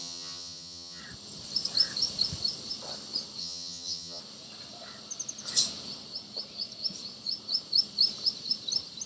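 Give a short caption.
Birds calling in quick runs of high chirps, repeated throughout.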